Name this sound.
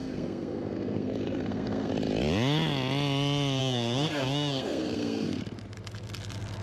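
chainsaw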